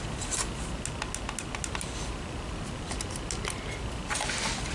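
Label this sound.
button clicks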